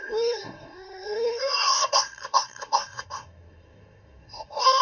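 Infant crying: a long wail that dips and then rises in pitch, a run of short sobbing cries, a pause, and then another wail near the end.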